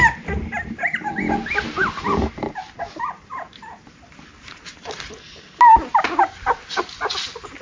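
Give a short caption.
Two-week-old Miniature Australian Cattle Dog puppies whimpering and squealing in short, high cries.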